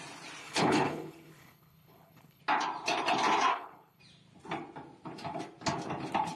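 Metal tailgate of a tractor's brick trolley slammed shut with one loud clang about half a second in, followed by several clattering knocks as it is latched.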